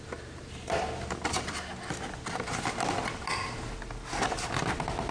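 Mostly near silence, with a few faint clicks and scrapes of fingers handling a small cardboard presentation box, the small sounds growing more frequent near the end as the lid is worked open.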